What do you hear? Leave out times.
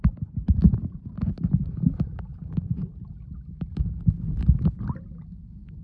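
Underwater water noise from a snorkeler moving through the water, heard from below the surface.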